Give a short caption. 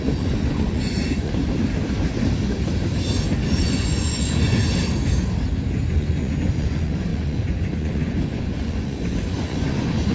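Freight train cars rolling past: a steady rumble of steel wheels on rail, with brief higher wheel squeals now and then.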